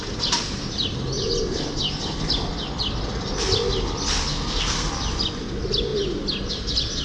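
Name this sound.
birds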